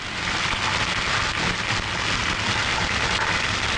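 Tandoori-marinated chicken legs sizzling steadily in hot oil in a nonstick frying pan, with a few light scrapes of a steel spoon as the released oil is spooned over them.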